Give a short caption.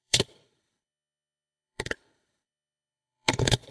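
Computer keyboard keys and mouse buttons clicking.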